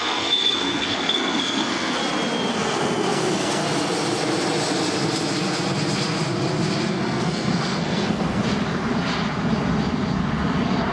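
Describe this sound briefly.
Boeing 737-400's CFM56 turbofans at takeoff thrust as it climbs out and passes by.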